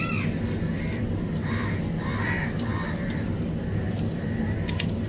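Crows cawing repeatedly, a string of short calls about one every half-second to second, over a steady low hum.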